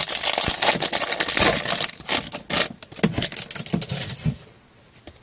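Foil wrapper of an O-Pee-Chee Platinum hockey card pack crinkling in gloved hands as the stack of cards is pulled out and handled, dense crackling for about five seconds, then only a few soft taps as the cards are sorted.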